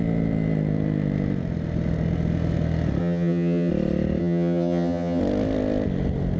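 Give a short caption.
Enduro motorcycle engine heard from the rider's helmet, revving up and falling back again and again through the gears as the bike accelerates and backs off, with a few stretches held at steady throttle.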